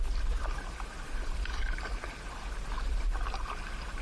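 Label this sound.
kayak paddle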